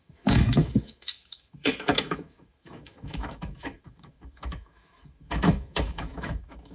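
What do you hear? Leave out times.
Irregular clicks, scrapes and knocks of metal pliers and a ground wire against the metal breaker panel box as the wire is worked into place on the ground bar.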